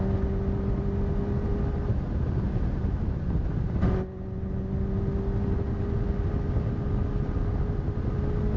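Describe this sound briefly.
Honda CBR 600 F4i's inline-four engine running at steady cruising revs while riding, its note slowly climbing in pitch, under heavy wind rumble on the camera microphone.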